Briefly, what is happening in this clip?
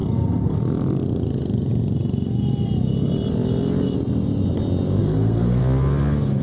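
Motorcycle engines running as a group rides off, heard from one of the bikes, with pitch rising and falling as they rev and change speed, and wind rumble on the microphone. The rider's own bike has a newly fitted aftermarket exhaust.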